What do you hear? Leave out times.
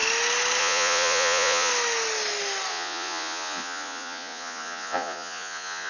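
Corded circular saw motor running free at full speed, drawing about 650 to 700 watts from a portable power station.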